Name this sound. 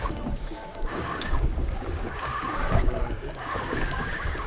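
fishing reel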